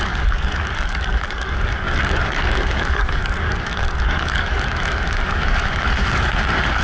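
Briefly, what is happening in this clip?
Snowboard sliding through deep powder snow.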